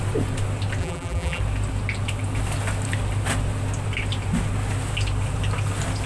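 Water dripping and splashing in small scattered drops as soaked fried gram-flour dumplings are lifted out of a bowl of water and squeezed by hand, over a steady low hum.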